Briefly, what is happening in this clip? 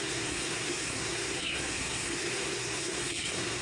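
Budgerigars giving short, scattered chirps and squawks over a steady low hum.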